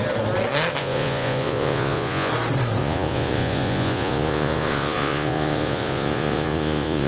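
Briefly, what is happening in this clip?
Super Stock four-cylinder dirt-track race cars running laps, several engines at once, their pitch rising and falling as the cars accelerate and pass.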